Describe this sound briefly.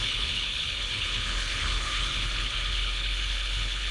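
Racing kart's engine heard from the driver's seat under hard driving, its revs climbing and falling again and again as it accelerates out of corners and backs off for the next. Underneath runs a steady low rumble and hiss.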